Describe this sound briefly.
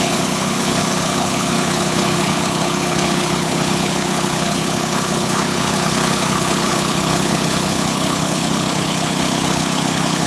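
Mobile band sawmill's 15 hp petrol engine running steadily under load while the band blade saws along a birch log.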